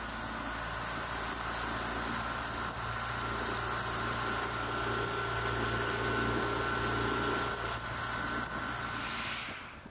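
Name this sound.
engine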